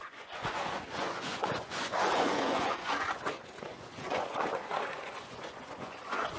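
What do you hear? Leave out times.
Handling noise of raw rubber sheets being carried and draped over drying racks: scattered knocks and rustles.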